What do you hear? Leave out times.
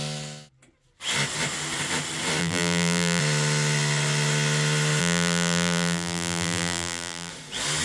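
A corded rotary hammer drill boring into the masonry above the wall tiles, its motor giving a steady hum. It runs in bursts.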